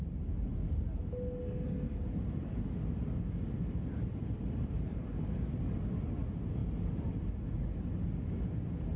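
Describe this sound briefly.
Steady cabin noise of an Airbus A320 in descent, heard from a window seat: the rumble of the engines and rushing air, mostly low and unchanging.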